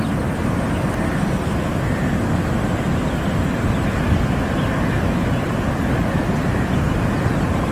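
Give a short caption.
Steady low rumble of distant city traffic.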